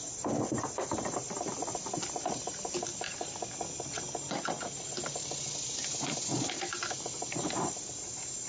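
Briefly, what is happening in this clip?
Scattered clicks and taps of hands handling a plastic chainsaw housing while a fuel line is fed through it, over a steady high insect buzz.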